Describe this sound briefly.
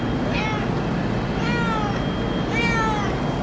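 Domestic tabby cat meowing repeatedly.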